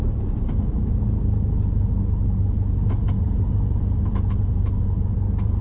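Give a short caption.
Cessna 172's engine idling while the plane taxis, a steady low drone.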